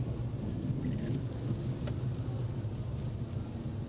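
Heavy rain drumming on a car's roof and windshield, heard from inside the cabin as a steady loud rumble, with a single sharp click about two seconds in.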